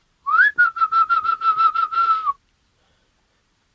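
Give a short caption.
Person whistling a pigeon call to bring the birds down into the loft.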